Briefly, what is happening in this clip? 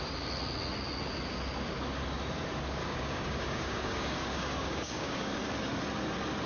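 Diesel engine of a UD (Nissan Diesel) tanker truck running as it drives past, with a steady low rumble and tyre and road noise.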